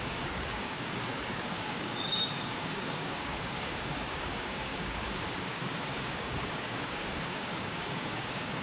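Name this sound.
background noise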